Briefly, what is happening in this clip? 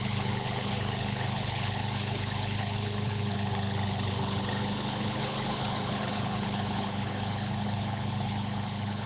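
GOAT32 remote-control slope mower's small air-cooled vertical-shaft engine running.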